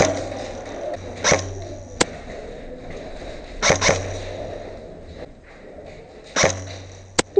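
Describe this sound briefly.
Airsoft electric guns firing.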